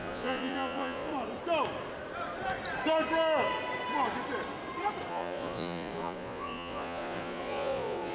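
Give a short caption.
Basketball bouncing on a hardwood gym floor as a player dribbles it up the court, with faint voices of players and spectators in the gym.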